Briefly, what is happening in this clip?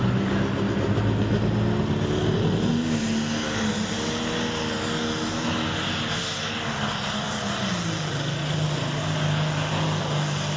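Turbocharged diesel pulling-tractor engine running hard under load.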